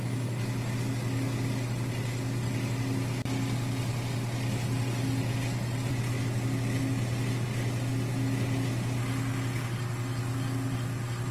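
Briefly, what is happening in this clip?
South Bend 10K metal lathe running steadily with a low, even hum from its motor and spindle drive while it turns a tapered plug using the taper attachment.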